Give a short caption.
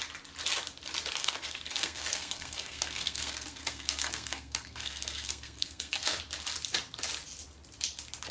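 Pocky snack packaging being opened by hand: the plastic inner wrapper crinkles and crackles in a long run of short rustles as it is struggled with.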